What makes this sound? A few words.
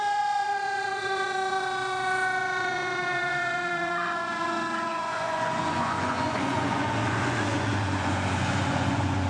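fire engine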